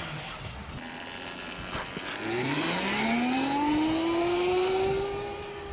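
Electric motorcycle riding past with road and wind noise, then the whine of its DA100S electric motor rising steadily in pitch from about two seconds in as the bike speeds up.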